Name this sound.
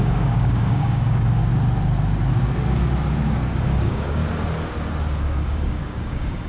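vehicle engine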